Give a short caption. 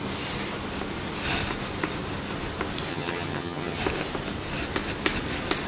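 Chalk scraping and tapping faintly on a chalkboard as lines and small triangles are drawn, in short strokes with scattered light ticks.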